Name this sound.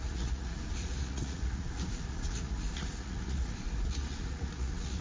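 footsteps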